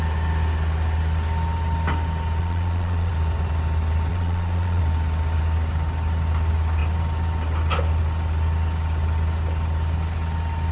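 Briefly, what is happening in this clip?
Hitachi EX200 excavator's diesel engine running at a steady, even drone, with a few faint clicks.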